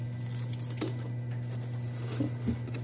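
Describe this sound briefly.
Cardboard shipping box being handled and opened by hand: scattered rustles, scrapes and taps of the box, its tape and flaps.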